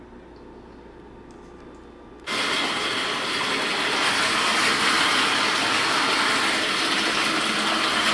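Water gushing from a bathtub faucet spout into the tub, starting abruptly about two and a half seconds in as the tub begins to fill, and running steadily, a little quieter near the end. Before that, only quiet room tone.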